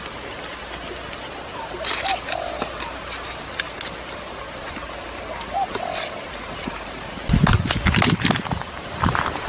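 Dry twigs cracking at a small kindling fire as it catches: a quick run of loud, sharp cracks about seven and a half seconds in, after a quiet stretch.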